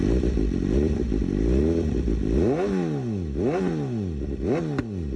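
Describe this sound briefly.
BMW S1000R's inline-four engine through an Akrapovic exhaust, idling steadily.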